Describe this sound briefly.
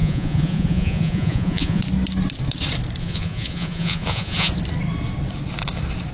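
Crinkling and tearing of a chewy lollipop's wrapper being opened by hand: sharp crackles in several short clusters. A steady low rumble runs underneath.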